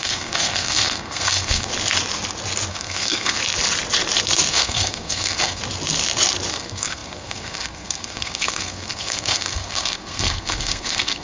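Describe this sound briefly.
Fluffy slime being squeezed, stretched and pulled apart by hand, giving a run of sticky crackles and small pops.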